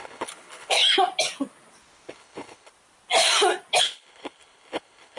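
A woman coughing: a quick run of short coughs about half a second in, then two louder coughs around three seconds in.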